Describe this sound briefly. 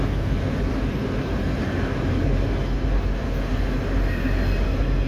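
CSX freight train of autorack cars rolling steadily past, the steady noise of steel wheels running on the rails.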